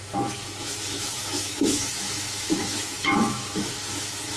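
Wooden spatula stirring and scraping ginger-garlic paste through fried onions and herbs in a large metal pot, the masala sizzling in the oil as the raw smell of the paste is cooked off. Twice the spatula hits the pot with a louder clack.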